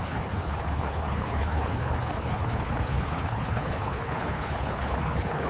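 Engine of the heavy machine lifting the suspended skid steer, running steadily with a low hum. A couple of faint clicks come near the middle and toward the end.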